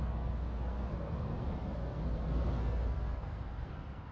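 Low rumble of wind buffeting the microphone outdoors, swelling about two and a half seconds in and easing off near the end.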